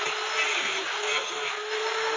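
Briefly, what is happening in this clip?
Electric angle grinder with a cutting disc cutting through PVC pipe: a steady motor whine over a harsh grinding hiss, its pitch wavering slightly as the disc bites into the plastic.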